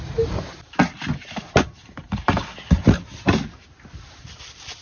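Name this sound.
kitchen items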